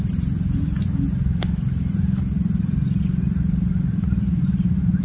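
Steady low engine-like rumble, with a single sharp click about one and a half seconds in.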